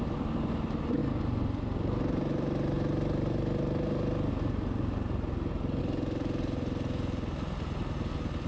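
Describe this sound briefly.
KTM 450 EXC's single-cylinder four-stroke engine running as the bike rides along at road speed, its note rising and falling a few times with the throttle.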